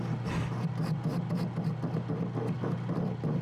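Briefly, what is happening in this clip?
Metal lathe turning a cast iron casting with a high-speed steel cutting bit: a steady motor hum under a dense, rapid crackle of the cut.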